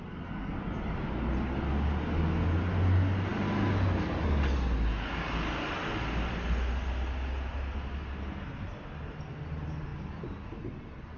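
Motor vehicle passing close on the street: a low engine rumble with road noise that swells to its loudest about three to five seconds in, then slowly fades.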